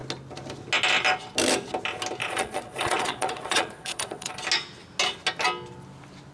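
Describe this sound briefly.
A ratchet wrench clicking in short runs as a spark plug is undone from a small petrol engine, with metal clinks as the plug and socket are handled.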